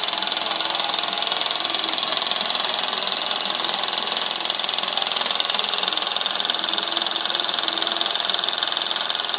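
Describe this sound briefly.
Steam donkey engine running, a steady hiss of steam with rapid mechanical clatter.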